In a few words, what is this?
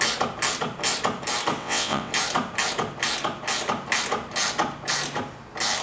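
ratchet wrench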